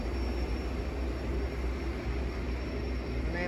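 Suzuki 150 hp outboard motor running steadily with the boat under way at trolling speed, mixed with the rush of the wake and a heavy low rumble.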